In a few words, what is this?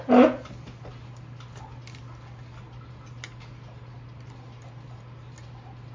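clock parts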